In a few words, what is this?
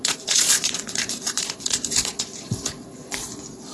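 cellophane wrapper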